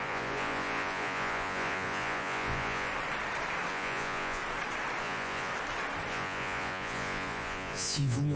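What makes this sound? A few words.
audience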